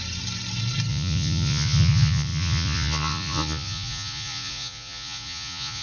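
Chicken pieces cooking in a little water in a covered clay cazuela, a steady sizzling hiss over a low hum. A little after two and a half seconds in, the enamel lid is lifted off the pot.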